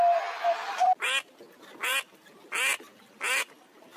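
A short animal call repeated five times at an even pace, each about a quarter second long and about 0.7 s apart. Before the calls begin, about a second in, there is a steady tone over a hiss.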